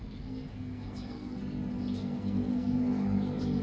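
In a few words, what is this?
cat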